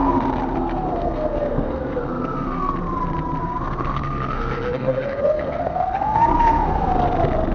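Emergency-vehicle siren wailing, slowly rising and falling in pitch. It peaks near the start and again about six seconds in. The car's engine and road noise run steadily underneath, heard from inside the moving car.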